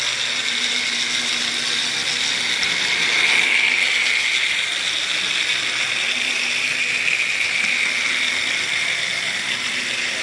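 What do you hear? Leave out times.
An N gauge model train's small electric motor whirring steadily as it runs along the track, swelling briefly a couple of times.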